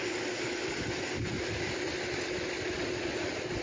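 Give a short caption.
Steady hum of a fishpond paddlewheel aerator's motor running, with occasional gusts of wind on the microphone.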